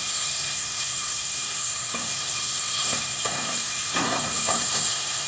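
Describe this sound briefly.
Blended onion and minced garlic sizzling in hot oil while a silicone spatula stirs them round the pot.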